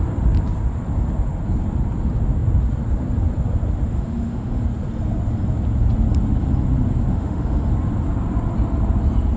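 Steady outdoor background noise: a low rumble with a thin, steady high-pitched drone above it, like insects calling.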